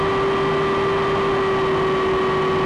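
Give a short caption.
Helicopter in flight.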